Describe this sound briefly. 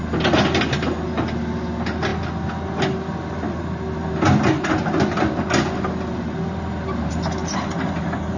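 Heavy diesel construction machinery running steadily.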